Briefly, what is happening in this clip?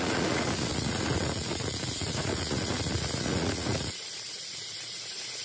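Aluminium pressure cooker whistling.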